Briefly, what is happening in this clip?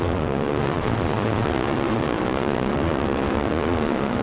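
Very loud, continuous heavy engine noise from trucks in a decibel contest, a steady low drone whose pitch shifts up and down in steps.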